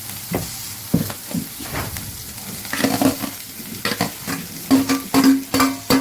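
Boiled potato cubes tipped off a steel plate into a pan of frying masala, over a faint sizzle. From about halfway there is a quick run of metal knocks and clatter as the plate and potatoes hit the pan, some knocks followed by a brief ring.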